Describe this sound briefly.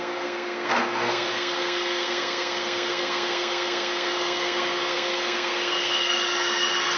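Shop dust collector running with a steady hum throughout.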